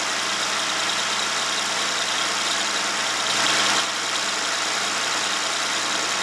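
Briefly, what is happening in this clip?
Oliver 1650's Waukesha six-cylinder diesel engine running at idle, freshly started on ether after its injection lines were bled.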